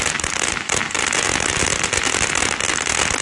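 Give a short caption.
500-gram firework fountain spraying sparks: a steady rushing hiss packed with rapid crackling pops.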